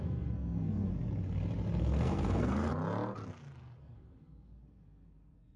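Supercar engine revving hard as it accelerates, its pitch climbing and falling with the revs. About three seconds in it drops away and fades steadily as the car pulls off.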